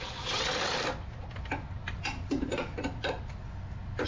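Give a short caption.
A cordless power tool spins a socket on a long extension to run out bolts that have been broken loose.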